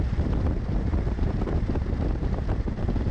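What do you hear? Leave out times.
Road and wind noise of a car driving at speed: a steady low rumble with rushing air.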